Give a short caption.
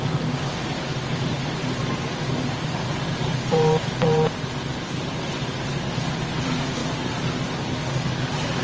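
Steady mechanical hum of a warehouse store's refrigerated display cases and ventilation.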